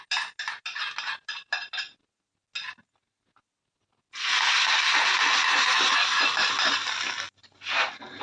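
A metal spoon clinks and scrapes against a small steel tadka pan, several quick clicks a second. About four seconds in comes a loud hissing sizzle of hot ghee tempering on the saag, lasting about three seconds and stopping abruptly.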